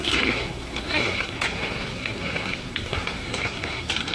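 Ridged Taffel Broadway sour cream and onion potato chips being crunched while chewing: a string of soft, irregular crackles.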